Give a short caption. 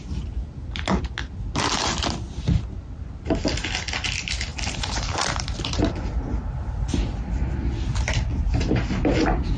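Hands handling board game pieces: a few sharp clicks as dice and components are set down, with crinkling plastic rustles between them.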